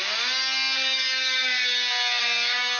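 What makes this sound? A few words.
power drill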